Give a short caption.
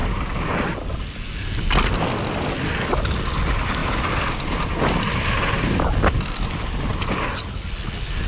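Specialized Demo downhill mountain bike ridden fast down a dirt trail: tyres rolling and crunching over dirt, the bike rattling and knocking repeatedly over bumps and landings, under a heavy rush of wind on the camera microphone.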